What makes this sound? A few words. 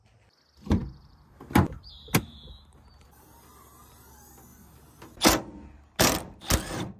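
cordless driver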